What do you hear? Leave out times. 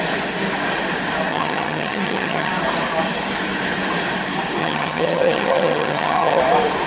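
Steady hiss of steam venting from the steam narrowboat President's boiler.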